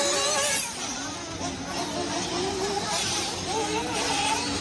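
Several 1/8-scale nitro buggy engines running on track, a high buzzing whose pitch rises and falls as the cars rev and back off. A loud hissing burst comes in the first second.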